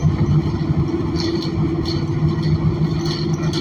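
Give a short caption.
Cummins Westport ISL G natural-gas engine of a New Flyer XN40 city bus running at a steady drone while the bus is under way, heard from inside the rear of the cabin. Brief rattles and clatters from the bus interior come and go over it.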